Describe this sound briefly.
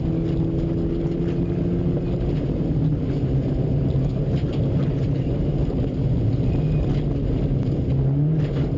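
Rally car engine heard from inside the cabin, pulling hard with its note climbing slowly through each gear and dropping back at the shifts, over steady road noise.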